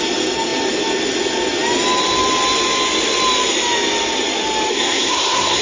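Fanttik V7 Pocket handheld car vacuum's 40,000 rpm brushless motor running, a steady high whine over a rush of air. Its pitch steps up about two seconds in, sags a little later and rises again near the end.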